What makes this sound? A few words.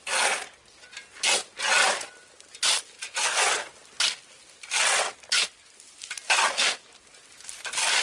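woodworking tool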